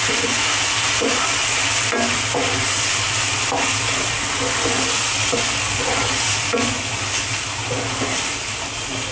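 Spice-coated chicken pieces sizzling in a non-stick frying pan while a wooden spatula stirs and scrapes them, with about six short knocks of the spatula against the pan. The sizzle fades a little near the end.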